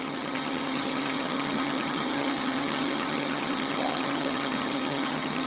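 Steady electrical hum with a constant hiss underneath, the self-noise of a webcam's microphone.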